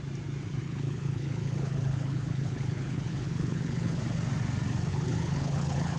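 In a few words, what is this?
vehicle engine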